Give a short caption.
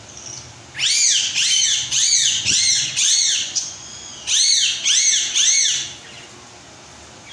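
Budgerigar chirping in quick runs of short, high chirps, each rising and falling. There are three bursts.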